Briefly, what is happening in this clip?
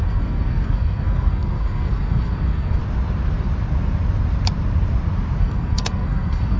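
Urban ambience on a walk.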